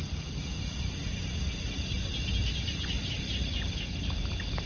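Outdoor night ambience: a steady low rumble with insects chirping faintly throughout, and a few short, sharp chirps in the second half.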